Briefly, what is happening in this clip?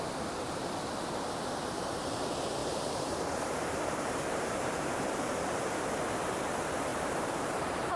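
Waterfall on a forest creek: a steady, full rush of falling water that hardly changes.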